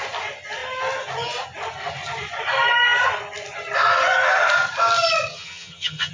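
A rooster crowing: a short call about two and a half seconds in, then a longer call that falls in pitch at its end.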